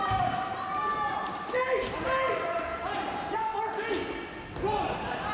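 Several voices shouting and calling over one another during hockey play, with sharp knocks of sticks and puck striking scattered through.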